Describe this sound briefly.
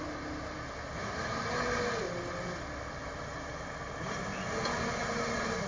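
Fat Truck off-road vehicle's engine running under load as it crawls over rock moguls, its revs dropping and rising again several times.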